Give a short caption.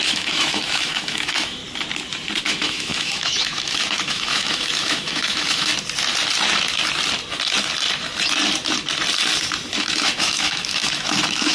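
Plastic packaging crinkling and rustling as a parcel wrapped in black plastic is handled, cut open with scissors and a bubble-wrapped box pulled out. Irregular crackles and sharp clicks throughout.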